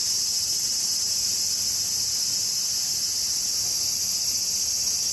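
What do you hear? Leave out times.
A chorus of cicadas singing in a steady, unbroken high-pitched drone.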